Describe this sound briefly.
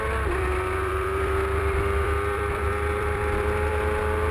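Kawasaki ZX-6R's inline-four engine running hard at high revs, heard from a camera on the bike, with wind buffeting the microphone. The engine note holds fairly steady.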